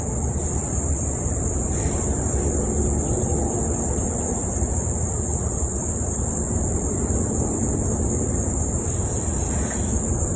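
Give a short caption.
Steady high-pitched chorus of insects, an unbroken drone over a low outdoor rumble, with no dog barking heard.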